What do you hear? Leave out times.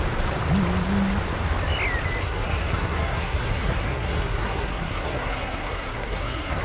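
The river Lech running past and over a shallow rock shelf: a steady rush of flowing water. A few faint, high chirps of small birds come through it now and then.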